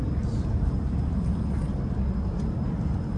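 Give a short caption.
High-speed ferry's engines running with a steady low drone, heard aboard.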